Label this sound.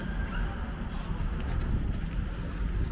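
siren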